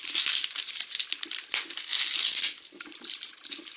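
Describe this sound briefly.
Clear plastic wrapping and bags crinkling and rustling in irregular bursts as hands handle and open them, with a few sharp clicks.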